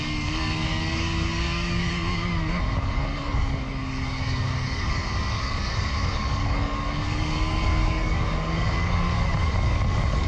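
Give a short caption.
KTM Duke 250's single-cylinder engine running at steady revs under way, with heavy wind rush on the microphone.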